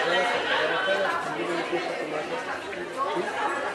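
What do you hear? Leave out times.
Crowd chatter: many people talking at once in a large hall.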